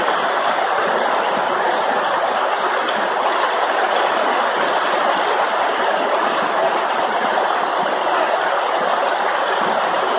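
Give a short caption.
Steady rush of river water running over shallow rocky rapids.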